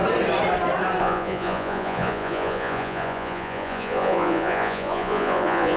Inside pub off the High Street
Derbyshire, UK